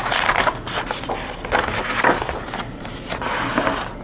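Paper page of a softcover picture book turned by hand: quiet rustling and scraping of paper, with one sharp snap about two seconds in.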